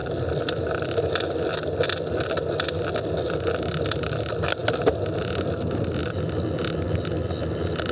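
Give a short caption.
Wind and road noise on a bicycle-mounted camera riding in traffic, with the steady hum of nearby vehicles.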